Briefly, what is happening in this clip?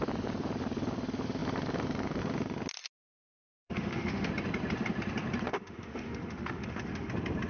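Motorcycle engines running with a steady, even beat, in two short clips.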